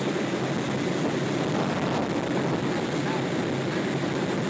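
Boat engine running steadily at cruising speed, with the rush of the churning wake.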